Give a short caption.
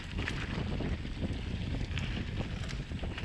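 Wind rumbling on the microphone of a mountain bike being ridden over a gravel trail, with the tyres crunching and the bike rattling over bumps in irregular clicks.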